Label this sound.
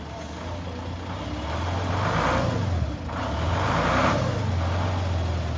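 forklift engine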